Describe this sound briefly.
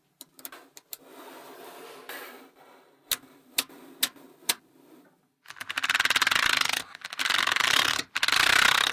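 Small neodymium magnet balls clicking and snapping together as they are handled and pressed into place, with several stretches of a loud rushing rattle.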